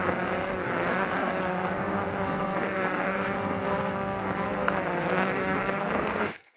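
Small camera drone's electric motors and propellers whining, several pitches wavering up and down together, then stopping abruptly near the end.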